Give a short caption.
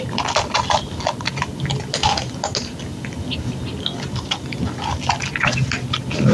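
Feral kittens chewing cat food from a foam tray: faint, irregular small clicks.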